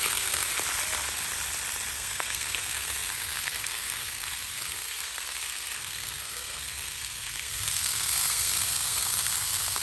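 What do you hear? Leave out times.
Chicken chapli kabab patties shallow-frying in hot oil on a wide iron tawa: a steady, dense sizzle.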